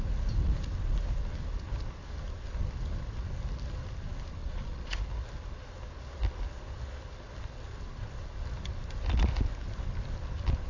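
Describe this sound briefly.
Wind buffeting the microphone of a bike-mounted DJI Osmo on a moving bicycle, over a steady rumble of tyres on asphalt. Occasional sharp knocks come through from the bike, which has no suspension.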